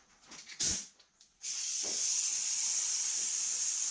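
A sharp click just under a second in, then a steady loud hiss of compressed air from a pneumatic body saw as it is triggered.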